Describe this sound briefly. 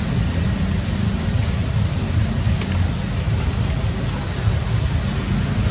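Outdoor forest ambience.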